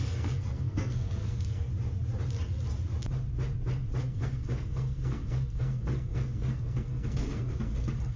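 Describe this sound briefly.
Steady low machine drone in a metal workshop, with rapid irregular crackling and ticking over it.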